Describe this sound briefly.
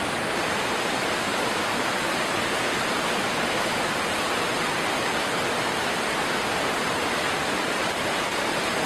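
Waterfall pouring onto rocks: a steady rush of falling water.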